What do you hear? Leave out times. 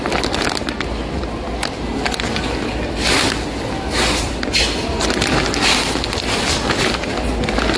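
Plastic snack bag crinkling and rustling as it is picked up and handled, with scattered sharp clicks.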